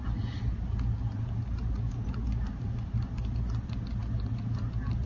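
Pet rat gnawing the stalk of a raw broccoli floret: rapid, crisp little clicks of its teeth crunching through the stem, thickening from about half a second in. A steady low hum runs underneath.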